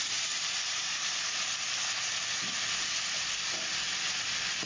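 Stock from the boiled goat intestines poured into a pan of masala frying in hot sesame oil, hissing and sizzling steadily as the liquid hits the hot oil.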